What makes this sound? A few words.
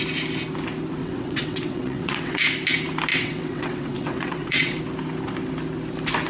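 food packaging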